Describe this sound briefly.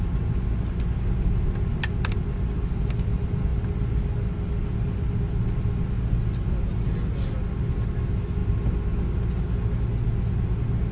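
Steady low rumble of an airliner taxiing, heard inside the cabin: engine and rolling noise.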